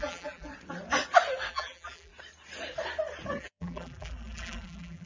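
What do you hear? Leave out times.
Laughter in repeated bursts, mixed with a little speech.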